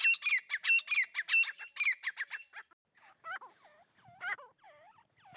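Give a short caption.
Grey francolin calling.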